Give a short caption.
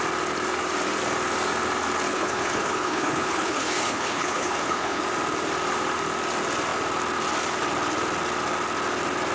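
Small outboard motor running steadily at a constant speed, with a few brief splashes of water.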